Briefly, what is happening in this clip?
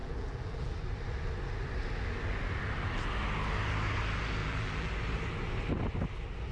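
Wind buffeting the microphone of a bike-mounted GoPro Hero 9 while riding, with steady low rumble of road noise.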